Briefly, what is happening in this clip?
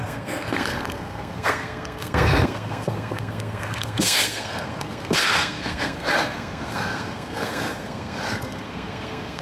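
Heavy rubber-coated dumbbells knocking and thudding as they are lifted off a metal rack and brought into position.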